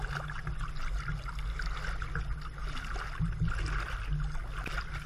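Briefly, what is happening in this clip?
Water splashing and lapping against a moving kayak, with repeated short splashes over a steady low rumble on a camera mounted near the waterline.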